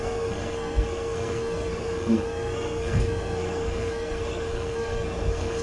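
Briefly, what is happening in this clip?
Steady room hum holding one pitch, over a low rumble, with a few soft knocks and brief low murmurs.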